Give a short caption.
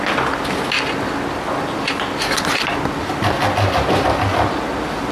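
A cat playing with a feather wand toy: scattered sharp clicks and soft rustling.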